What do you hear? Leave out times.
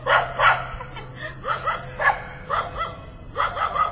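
Dog howling in a series of short, wavering cries broken by pauses.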